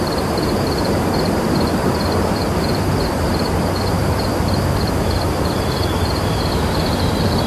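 Crickets chirping in an even, repeating pulse over a low, steady rumble from a distant train approaching.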